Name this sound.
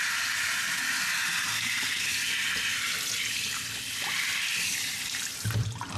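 water tap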